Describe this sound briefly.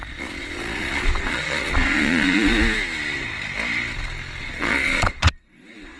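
KTM 250 XC-F four-stroke single-cylinder dirt bike ridden hard on a muddy trail, the engine revving up and down over and over as the throttle is worked, with knocks and clatter from the bike over rough ground.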